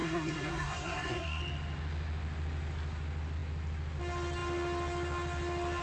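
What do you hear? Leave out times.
A diesel locomotive's horn sounds two blasts over a steady low engine rumble.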